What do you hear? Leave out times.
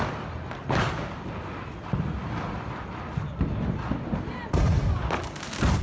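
Firecracker and firework bangs: several sharp explosions at uneven intervals.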